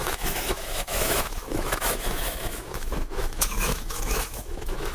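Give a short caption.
Close-miked crunching of shaved ice as it is bitten and chewed by mouthful, with a spoon scraping through the ice; a dense, continuous crackle of small crunches.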